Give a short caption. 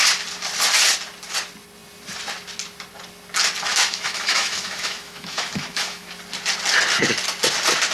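Gift wrapping paper being torn and crinkled open by hand in repeated bursts of rustling and ripping, over a faint steady hum.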